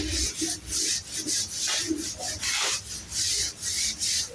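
Whiteboard being wiped clean: quiet, rhythmic swishing rubs across the board's surface, about two or three strokes a second.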